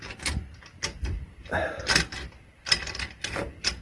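Irregular metallic clicks and knocks from a sliding door's metal hanger bracket and latch being worked by hand, as the door is jiggled to free it from its overhead rail.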